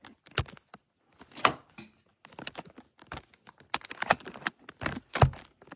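Plastic Lego bricks clicking and clattering as they are picked up and pressed onto a baseplate: an irregular run of sharp clicks and knocks, with a few louder thuds.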